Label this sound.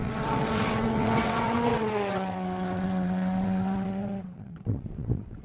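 rally car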